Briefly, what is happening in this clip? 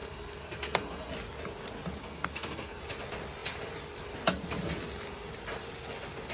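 Fried rice and shredded cabbage sizzling in an aluminium pan as a spatula stirs and tosses it, scraping and knocking against the pan many times.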